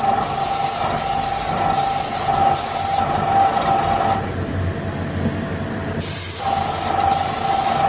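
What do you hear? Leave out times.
Airbrush spraying yellow paint onto a diecast model car body, its air hissing in many short bursts as the trigger is pressed and released.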